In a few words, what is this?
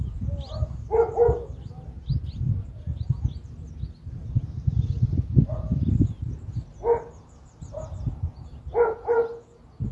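dog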